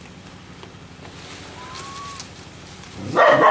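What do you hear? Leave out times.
An animal barking.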